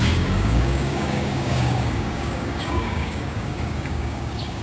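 Steady low rumble of motor vehicles running, with an engine note strongest in the first two seconds.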